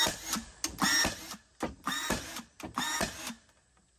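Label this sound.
nail gun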